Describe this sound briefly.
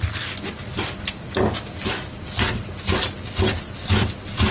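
Kitchen knife chopping vegetables on a cutting board.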